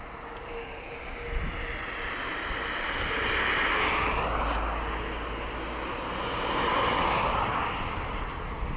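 Vehicles passing on a road, two going by about three and a half and about six and a half seconds in, each swelling and fading, with wind rumbling on the microphone.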